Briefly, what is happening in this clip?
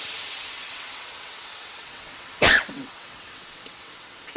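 Cooked tripe and its cooking liquid sizzling in hot fried masala as it is poured into a wide pan, a steady hiss that slowly dies away.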